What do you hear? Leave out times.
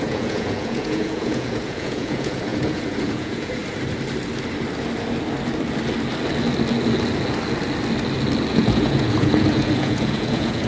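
Several N-scale model trains running at once.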